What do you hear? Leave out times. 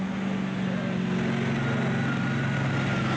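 Engine of a lifted square-body Chevrolet mud truck on paddle tires, running loud at a steady pitch as it pushes through a mud bog.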